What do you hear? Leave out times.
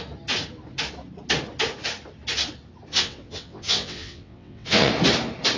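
Stiff broom or brush scrubbing and scraping a wooden rabbit cage in quick, uneven strokes.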